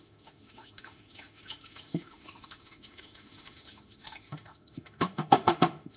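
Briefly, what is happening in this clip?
Chicken broth poured from a carton into the metal inner pot of an electric pressure cooker, trickling and dripping.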